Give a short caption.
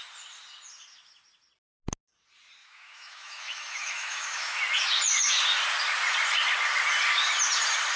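Birdsong: a steady stream of small birds chirping and calling.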